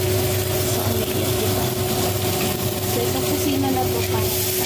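A steady, continuous machine hum with a constant tone, from a motor or fan running without letting up.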